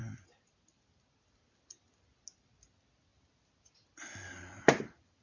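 A man's low drawn-out hum fading out under half a second in, then near silence with a few faint ticks as small metal carburetor needles and a pick are handled. Near the end comes a breath and one sharp click.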